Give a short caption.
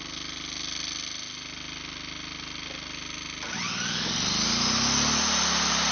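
A low steady hum.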